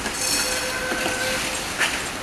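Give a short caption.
Tatra trams rumbling past at close range, their wheels clicking over rail joints and points.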